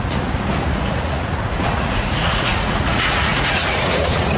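Freight train of open-top gondola cars rolling past: a steady rumble of steel wheels on rail with light clicking. From about two and a half to four seconds in, the wheel and rail noise grows louder and brighter.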